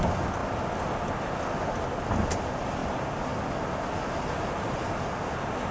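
Steady road noise inside a moving car's cabin, with its tyres on wet freeway pavement. There is a low thump about a quarter second in, and another followed by a sharp click about two and a half seconds in.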